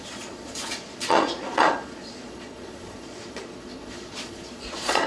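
A plate and utensils are handled on a kitchen counter. Two sharp knocks about half a second apart, like a plate and serving tongs being set down, then a few softer clatters near the end.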